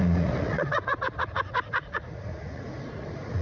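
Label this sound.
jet ski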